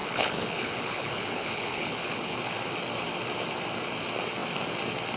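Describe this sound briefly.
Garden hose spraying a stream of water onto a lawn.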